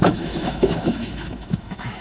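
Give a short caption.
Scattered soft knocks, clicks and rustles of someone handling things inside a parked car's cabin.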